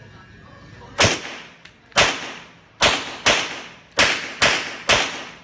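STI pistol in .40 S&W, fitted with a DPM triple recoil spring and an ISMI recoil spring, firing nine shots: the first about a second in, then at an uneven pace, several in quick pairs about half a second apart, each crack ringing off briefly.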